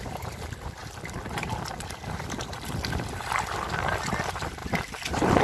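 Wind buffeting the microphone over small waves lapping in shallow water, growing louder near the end.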